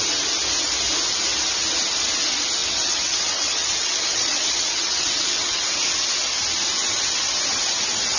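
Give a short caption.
Compressed air hissing steadily from the air hose and paint spray gun, an even, high hiss that does not change.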